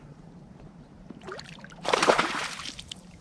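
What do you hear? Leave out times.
A small hooked pike thrashing at the surface beside the float tube, in two bursts of splashing.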